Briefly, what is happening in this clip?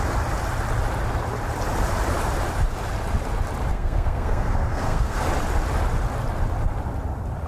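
Ocean waves breaking and washing back.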